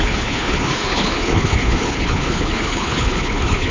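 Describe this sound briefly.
A fast mountain river running over stones in white-water rapids: a steady rushing roar of water.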